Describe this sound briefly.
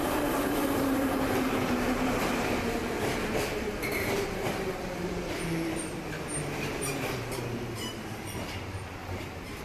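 Moscow Metro Ezh3 subway train pulling into the platform and braking.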